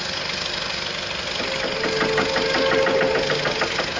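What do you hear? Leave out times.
Toy remote-control excavator running: a steady engine-like rumble, with short motor whines as the boom and bucket move.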